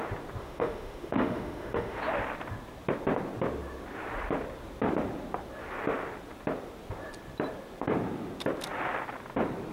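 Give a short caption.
Aerial fireworks display.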